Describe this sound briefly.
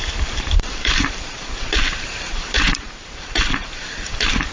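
Hatchet chopping into a dead branch.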